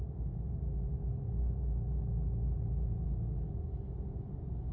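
Road noise in the cab of a lifted Chevy Silverado 1500 on mud tires at highway speed: a steady low rumble with a constant tire hum.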